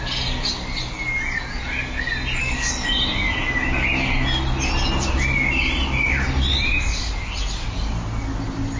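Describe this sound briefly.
Dawn chorus.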